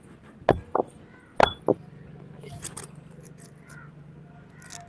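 Sharp stone-on-stone knocks as the granite pestle of a grinding stone pounds dry ginger in the stone's well, about four strikes in the first two seconds. After that come faint crackles as cardamom pods are broken open by hand.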